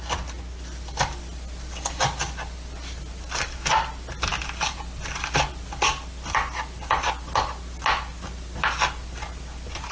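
Seeds and stringy pulp being scraped out of a halved squash with a knife and fingers: a dozen or so short, irregular scraping strokes, with bits of pulp dropping onto a plastic cutting board.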